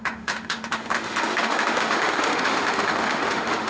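Audience applause: a few separate claps at first, filling out after about a second into steady clapping by many hands.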